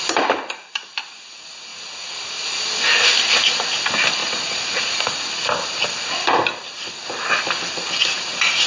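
Rubber lawnmower tire being forced over the rim of a Honda HRA214 wheel by hand, with rough scraping and rubbing. A few sharp knocks come through as steel tools and a C-clamp are handled on the wooden workbench.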